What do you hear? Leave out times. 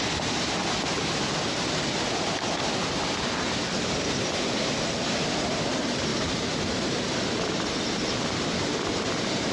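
Steady outdoor background noise, an even hiss with no distinct source.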